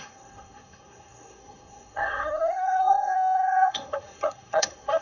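High-pitched laughter: one long, slightly rising whoop about two seconds in, then a run of short, high laughs.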